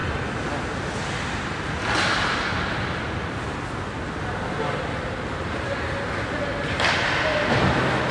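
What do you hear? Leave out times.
Ice rink ambience during an ice hockey game: spectators talking in the background, with occasional knocks from sticks, the puck and the boards.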